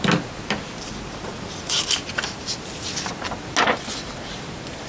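Sheets of paper being handled and swapped: a few short rustles, the loudest just under four seconds in.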